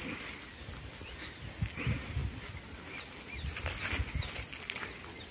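Steady high-pitched insect buzz, with faint low rustles and one short click about four and a half seconds in.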